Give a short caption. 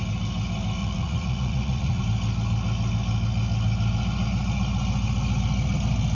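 Chevrolet pickup truck's engine idling steadily, a loud, even low rumble with no revving.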